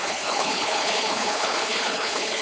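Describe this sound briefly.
Quadcopter drone's motors and propellers humming steadily in flight, the pitch wavering slightly as the motors adjust.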